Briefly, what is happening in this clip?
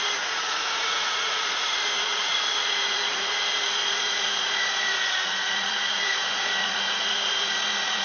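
Corded electric drill held in a bench vise, running steadily with a wire brush end scrubbing paint off cast iron doorbell parts.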